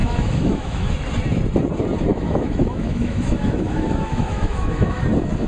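Stadium crowd noise: many voices shouting and talking at once over a steady low rumble of wind on the microphone.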